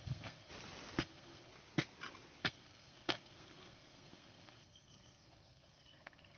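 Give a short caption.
Hoe blade chopping into packed earth.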